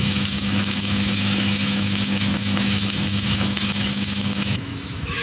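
Electrode arc welding on a cast-iron part: the arc crackles and sizzles steadily over a low steady hum, then stops abruptly about four and a half seconds in.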